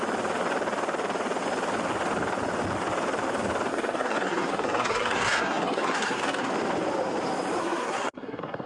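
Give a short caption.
A helicopter's rotor and turbine, a steady dense rush.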